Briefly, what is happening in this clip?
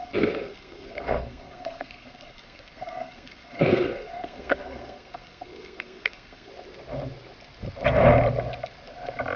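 Underwater.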